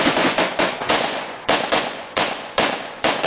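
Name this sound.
rifle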